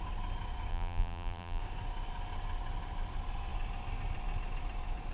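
Garden-railway model diesel locomotive running along the track with a log wagon: a steady motor whine over a low rumble.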